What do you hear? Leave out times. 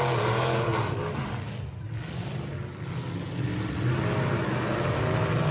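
Demolition derby truck engines revving in the arena, the pitch climbing and falling.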